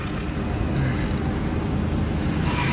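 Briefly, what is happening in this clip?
Fiber laser marking machine running: a steady mechanical noise.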